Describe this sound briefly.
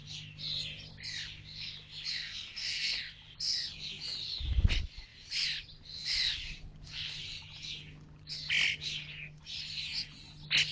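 Fledgling common starlings giving harsh begging calls over and over, almost without a break, as adults feed them. A few low thumps stand out.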